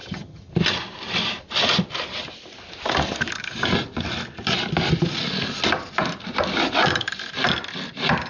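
Irregular clicks, knocks and scraping of things against a wooden floor and furniture as a ball is worked out from under a low piece of furniture.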